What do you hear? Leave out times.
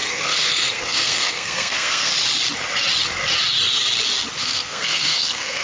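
Electric angle grinder with abrasive discs grinding and sanding a large turned wooden column: a hissing, scratchy scrape that rises and falls as the disc bites into the wood.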